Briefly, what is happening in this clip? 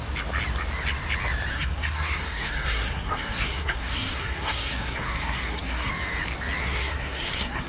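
Ducks quacking and chattering in a continual, irregular stream of short calls, with other birds calling among them, over a steady low rumble.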